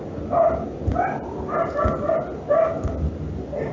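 A dog barking faintly in the background, several short barks at irregular intervals.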